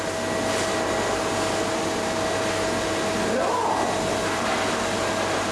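Steady machine rush and hum with one constant tone, typical of pool pump or water-jet machinery in a hydrotherapy pool. A brief voice-like sound comes about three seconds in.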